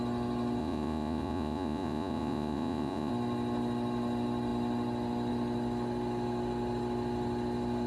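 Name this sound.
potter's wheel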